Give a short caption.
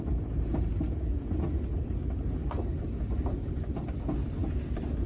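Car driving along a road: a steady low rumble of engine and tyres, with scattered light ticks and knocks through it.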